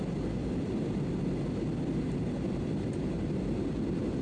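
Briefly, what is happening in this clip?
Steady low rumble of an Airbus A320neo's jet engines running, holding at an even level.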